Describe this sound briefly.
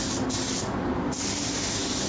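Compressed-air gravity-feed paint spray gun hissing as it sprays, in long passes broken by many short pauses, over a steady low hum.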